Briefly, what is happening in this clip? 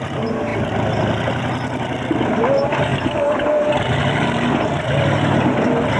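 Engine of a GAZ-69-based offroad trial vehicle running under load as it climbs over rocks.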